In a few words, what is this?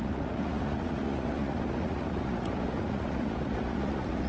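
ambient noise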